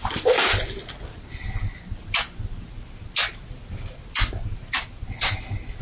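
Short, sharp clicks and squirts from small plastic food-colouring dropper bottles being squeezed over glue, about one a second, the first the loudest.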